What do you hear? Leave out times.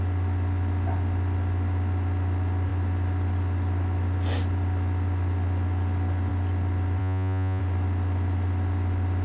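A steady electrical hum, the loudest thing throughout.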